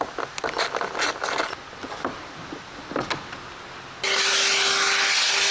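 Light clicks and rattles of a plastic air filter housing lid being unscrewed with a screwdriver and lifted off. About four seconds in, a vacuum starts and runs with a steady loud hiss and hum, sucking debris out of the open airbox through its hose.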